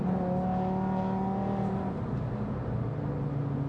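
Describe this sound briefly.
Audi RS3 8V's turbocharged 2.5-litre five-cylinder engine running under way, heard from inside the cabin.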